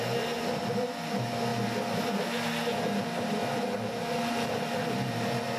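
Hitachi router on a CNC machine running at speed, its straight bit milling a pocket into a cedar board: a steady motor whine over the noise of the cut.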